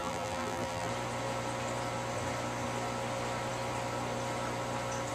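Aquarium filter running: a steady electrical hum with a few fixed tones over an even hiss of moving water.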